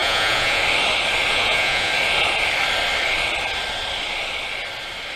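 Handheld electric rotary polisher running steadily, its spinning pad buffing the painted steel of a car door; it eases a little about five seconds in.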